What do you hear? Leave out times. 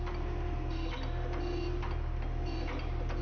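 Okamoto 16x32 hydraulic surface grinder running, its undressed wheel grinding a steel block: a steady motor and wheel hum with a quick, even rhythmic scratching of wheel on steel over it.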